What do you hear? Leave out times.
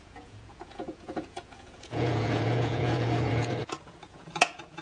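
A small power tool's motor running in two short runs.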